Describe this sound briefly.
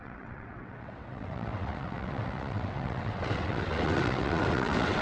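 A train passing.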